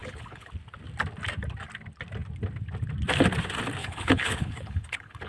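Wind rumbling on the microphone aboard a small outrigger fishing boat, with scattered knocks and rustling as a large caught fish is handled in the net-lined hull. The handling noise is busiest a little past the middle.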